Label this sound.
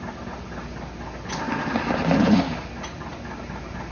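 ventilator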